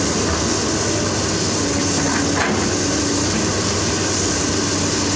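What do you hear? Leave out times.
Diesel engines of a Komatsu PC200 hydraulic excavator and a dump truck running steadily, with a wavering engine hum and occasional metallic clanks and knocks.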